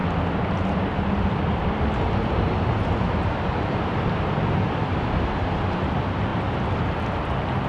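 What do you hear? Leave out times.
Steady riverbank ambience of a passing river boat's low engine drone, with wind buffeting the microphone and water movement.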